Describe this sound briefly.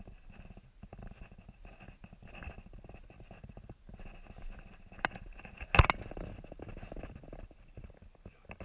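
Scuffing footsteps and knocks of a person moving over the rough rocky floor of a lava tube cave, with clothing and gear rustling.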